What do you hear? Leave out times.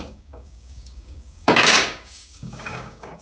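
Hand handling of small metal tool parts on a chop saw during a cutting-disc change: an Allen key working the arbor bolt, and the flange and disc coming off, with light rubbing.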